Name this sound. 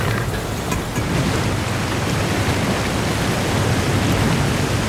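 waterfall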